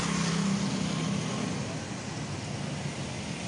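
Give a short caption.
Road traffic: a steady low engine hum, with vehicles passing by several times.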